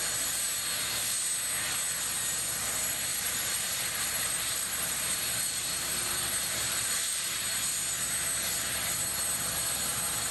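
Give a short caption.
CH-47 Chinook helicopter running on the ground, its twin turboshaft engines and tandem rotors turning steadily, with a high, steady turbine whine over the rotor noise.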